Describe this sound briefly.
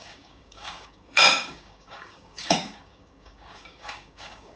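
Metal tongs clinking and knocking against a glass bowl as shredded cabbage is tossed with beaten egg, in irregular sharp strikes.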